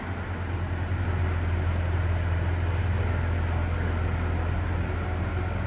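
Kubota M6040SU tractor's diesel engine running hard under heavy load as the tractor drags itself out of deep mud: a steady deep drone, a little louder through the middle.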